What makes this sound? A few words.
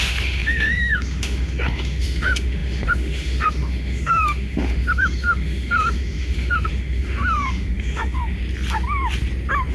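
puppy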